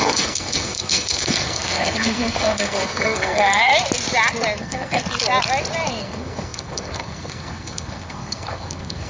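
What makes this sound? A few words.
horse hooves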